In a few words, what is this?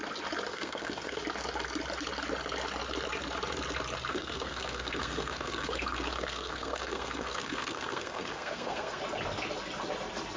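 running water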